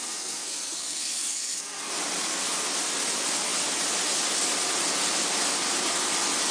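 Spray foam gun spraying two-component polyurethane foam: a steady hiss that gets louder about one and a half seconds in.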